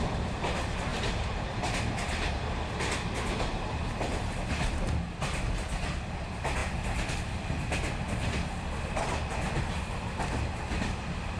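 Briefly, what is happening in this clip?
KiHa 40-series diesel railcar running at speed, heard from inside the carriage: a steady heavy rumble of engine and running gear, with the wheels clacking sharply and irregularly over rail joints.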